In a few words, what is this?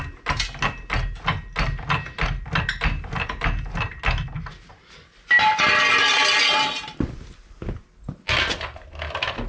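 car jack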